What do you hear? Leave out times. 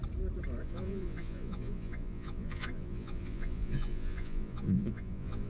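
Steady low rumble of a moving car's engine and road noise heard from inside the cabin.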